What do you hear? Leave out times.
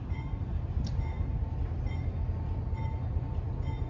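Diesel switcher locomotive drawing slowly up to a station platform with a steady low engine rumble that grows as it nears.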